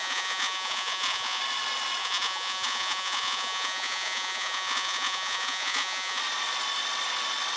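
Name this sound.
power drill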